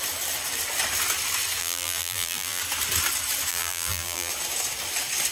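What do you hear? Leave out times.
Several battery-powered Plarail toy trains running at once on plastic track: a steady whirring clatter of small motors and wheels on the plastic rails, with scattered sharp clicks.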